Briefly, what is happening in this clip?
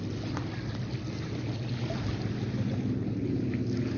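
Outdoor water ambience: a continuous wash of moving water and wind over a steady low hum.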